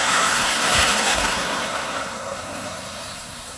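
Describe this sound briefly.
Electric motor and propeller of a TopRC FW-190 RC warbird, powered by a 3-cell LiPo, whining as the throttle opens for the takeoff roll.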